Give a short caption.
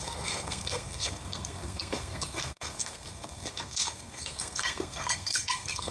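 Close-up eating: wooden chopsticks clicking and scraping on a plate, with chewing in between, in many irregular sharp clicks.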